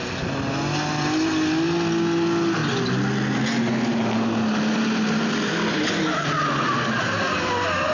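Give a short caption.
Several bilcross cars' engines revving hard, their pitch climbing and dropping again and again with gear changes, several engines overlapping, with tyres sliding on loose gravel.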